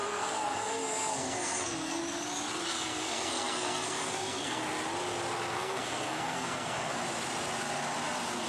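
Several speedway race cars lapping a dirt oval together, their engines running hard as a continuous loud drone, the pitch wavering up and down as the drivers ease off and accelerate.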